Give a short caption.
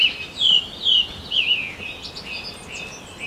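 Birds singing and chirping, many quick, overlapping calls and short whistled glides going on without a break, over a soft outdoor hiss.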